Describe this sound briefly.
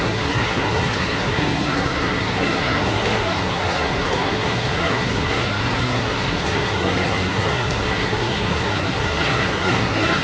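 JR West 223 series electric train running at about 125 km/h, heard inside the driving cab.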